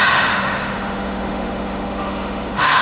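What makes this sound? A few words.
train air brakes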